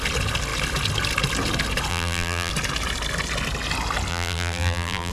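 Stone wall fountain, a thin stream of water from its metal spout falling and splashing steadily into the stone basin below.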